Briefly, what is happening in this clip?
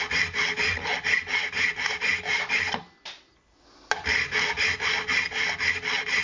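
Hand file rasping back and forth over a small metal part held in a vise, with hardened filing discs as its guide, shaping a tapered, radiused profile. The strokes come quick and even, with a few short pauses and a choppier stop-start stretch early on.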